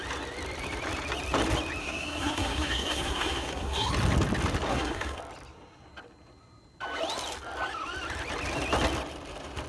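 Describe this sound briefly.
Radio-controlled car driving around, its motor whining and rising and falling in pitch as it speeds up and slows.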